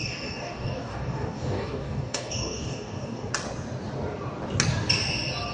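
Badminton rackets striking a shuttlecock back and forth in a rally, about five sharp hits a second or so apart, several with a brief high ping from the strings, in a large sports hall.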